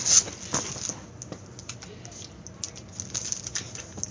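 Plastic packaging of a packet of treat bags being handled: light crinkling and a run of short clicks, loudest in the first second, then scattered lighter clicks.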